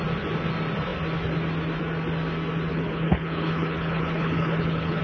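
Engine of a narrow wooden motorboat running steadily at speed, a constant hum over a steady rush of noise. A single sharp click about three seconds in.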